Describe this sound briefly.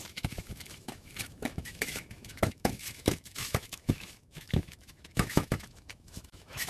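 Angle grinder with a cut-off disc cutting through a scrap two-layer radiator core. It stops briefly several times, and each time its pitch climbs back up as the disc comes back to speed.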